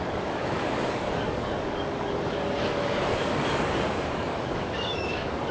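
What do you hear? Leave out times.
Ocean surf.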